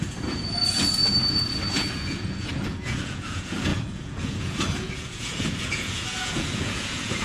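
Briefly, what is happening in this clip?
Freight wagons loaded with timber rolling past on the rails: a steady rumble with metallic clanks and clatter from the wheels and couplings.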